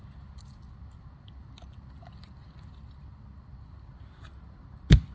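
Wood and bark handled by hand, with faint scrapes and light clicks, then a single loud thump about five seconds in and a smaller knock just after it.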